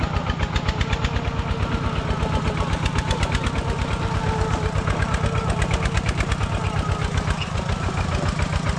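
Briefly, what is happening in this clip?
An engine running steadily at a constant speed, with a quick, even knocking beat of firing pulses.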